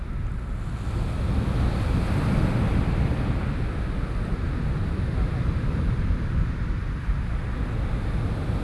Beibin Park, Hualien City - Sound of the waves
Cloudy day, Sound of the waves, Binaural recordings, Sony PCM D50+ Soundman OKM II
Hualian City, 花蓮北濱外環道